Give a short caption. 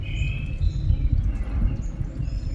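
Wind gusting against the microphone in an uneven low rumble, with wild birds singing over it.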